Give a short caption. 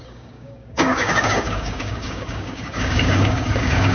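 Suzuki Samurai four-cylinder engine, its valve cover off and the rockers covered by a plastic bag, being started.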